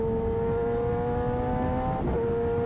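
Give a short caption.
Kawasaki Ninja ZX-10R inline-four heard from the rider's seat, accelerating hard up through the gears.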